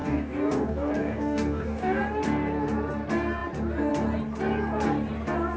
Three Muses, Frenchmen Street, New Orleans, Louisiana - Sound of NOLA
Just a taste.. Three Muses on Frenchmen, Luke Winslow King plays, chatterers chatter, sounds of traffic coming through the open door
Tascam DR100 MK2
LA, USA, 6 September 2012, 22:30